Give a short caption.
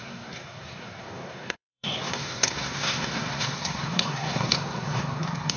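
Wood embers crackling with scattered small pops under fish roasting on bamboo skewers.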